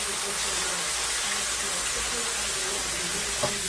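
Whole snapper frying in hot oil, a steady sizzle, with a short knock about three and a half seconds in.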